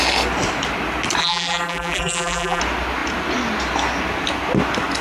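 Mealtime table sounds: scattered light clicks and taps of cutlery on a plate and of food being handled, with one sharp knock on the table near the end, over a steady low hum.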